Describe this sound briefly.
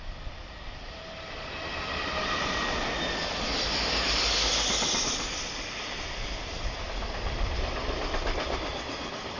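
Freight train cars rolling past close by, with wheels clattering over the rail joints and a steady low rumble.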